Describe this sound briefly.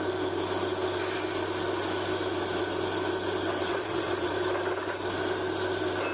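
Truck-mounted borewell drilling rig running with a steady drone and hiss as it blows muddy water and rock cuttings up out of the bore hole, a sign that the bore is yielding water.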